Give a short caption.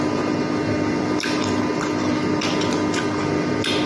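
Crispy fried galunggong (round scad) crackling as it is picked apart by fingers and chewed: scattered sharp crackles and clicks over a faint steady hum.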